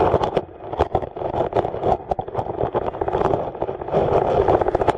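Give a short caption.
Muffled rush and churn of a stream's flowing water heard underwater through a camera's waterproof housing, with scattered small clicks and knocks.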